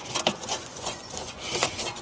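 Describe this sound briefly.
Screwdriver loosening a worm-drive Jubilee hose clip on a car's rubber air intake pipe.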